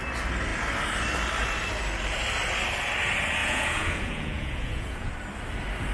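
Street traffic: a steady rumble of cars, with one vehicle passing close, swelling and fading again around the middle.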